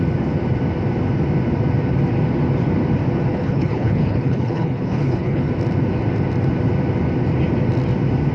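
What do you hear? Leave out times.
Steady loud rush of jet-airliner cabin noise, engines and airflow, with faint steady whining tones above it, during final approach and landing.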